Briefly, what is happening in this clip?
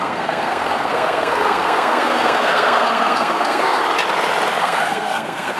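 Heavy diesel trucks hauling cane bins driving past one after another: engine running with steady tyre and road noise.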